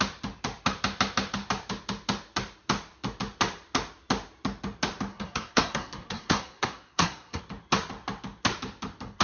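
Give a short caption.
Meat mallet's ridged face pounding boneless chicken breast flat on a cutting board to thin it.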